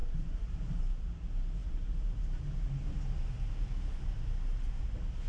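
City bus on the move, a steady low rumble of engine and road noise heard from inside the bus.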